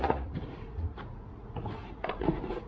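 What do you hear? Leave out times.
Hands handling small items and packaging on a hard countertop.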